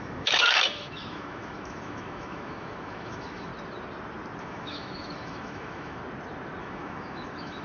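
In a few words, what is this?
ambient noise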